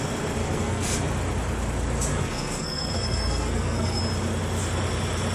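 Volvo B12BLE city bus with an I-Shift automated gearbox, heard from inside the cabin while it drives: a steady low diesel engine and drivetrain drone. A few short sharp rattles or clicks come through it, and a thin high whine lasts for about two seconds midway.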